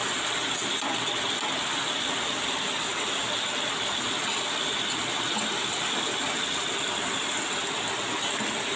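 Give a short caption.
Marinated seer fish (vanjaram) pieces sizzling in shallow oil on a dosa tawa, with a few sharp taps and clicks on the pan as more pieces are laid down.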